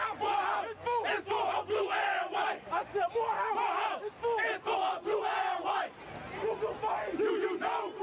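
A crowd of young men shouting and chanting together, loud, with many voices overlapping.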